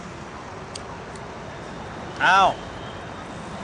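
Steady street ambience with traffic noise and a faint click about a second in, broken about two and a half seconds in by one short spoken exclamation, "อ้าว" ("oh!").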